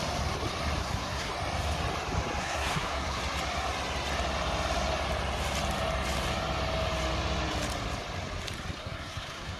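Several Massey Ferguson 385 tractors' diesel engines running hard under load, hauling an overloaded sugarcane trolley, growing a little quieter near the end.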